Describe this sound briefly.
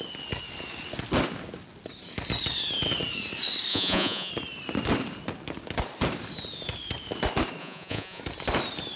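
Mascletà-style firecracker barrage: bangs going off irregularly in quick succession.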